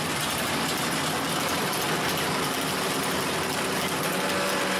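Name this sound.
car engine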